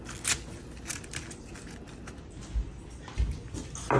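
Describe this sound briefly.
Kitchen handling sounds: scattered light clicks and taps.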